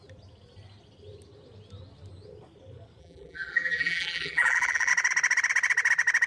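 White-crested laughingthrush calling: faint high twittering at first, then a louder call about three and a half seconds in that breaks into a loud, rapid cackling rattle for the last two seconds.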